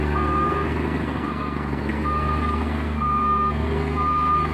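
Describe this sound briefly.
Prinoth Bison snow groomer's diesel engine running with its reversing alarm beeping steadily.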